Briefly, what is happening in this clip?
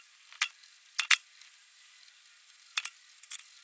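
Light scraping and scattered sharp clicks at the magnet ring inside a Kohler engine flywheel, as leftover JB Weld is cleaned off the magnet surface so it will clear the stator. The sounds are thin and scratchy.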